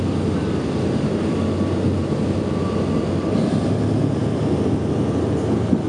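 Train running along the track, heard from aboard: a steady rumble and rush of wheels and running gear.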